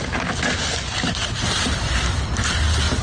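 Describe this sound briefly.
Rustling and scraping of packaging as a pair of trekking poles is pulled out of a tall cardboard box and its plastic wrap, in several short bursts.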